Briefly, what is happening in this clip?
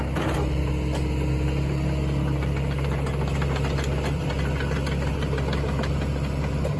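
SANY SY75C crawler excavator's diesel engine idling steadily, with a few sharp clicks over it.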